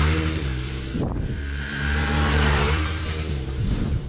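Off-road motorcycle engine revving hard as the bike passes on a dirt slope, in two surges about two seconds apart, with a short lull between them. The pitch drops after each surge as the bike goes by.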